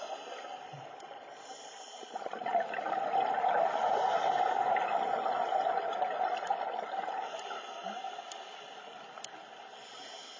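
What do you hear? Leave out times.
Scuba diver breathing through a regulator underwater.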